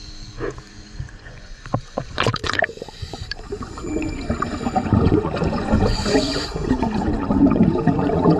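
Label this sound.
scuba regulator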